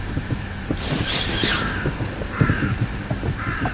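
A bird calling three times, about a second apart, over a gust of wind on the microphone about a second in.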